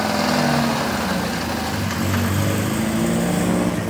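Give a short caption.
SEAT Ibiza rally car's engine running and revving up and down repeatedly as the car moves off slowly.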